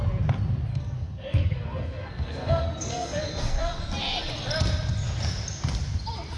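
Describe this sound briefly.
Basketball bouncing and thudding on a hardwood gym floor during play, with players and spectators calling and shouting, all echoing in a large gymnasium.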